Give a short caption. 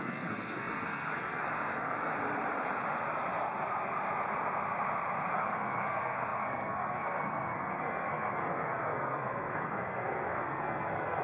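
Boeing 747 jet engines running loud and close on the runway.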